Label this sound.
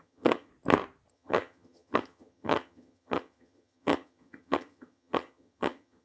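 chalk chewing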